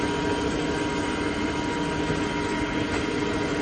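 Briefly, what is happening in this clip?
ALLES ALCK6163X1500 CNC lathe machining under flood coolant: the spindle and chuck run steadily with the coolant spraying. It makes a constant mechanical hum with a fixed whine that does not change.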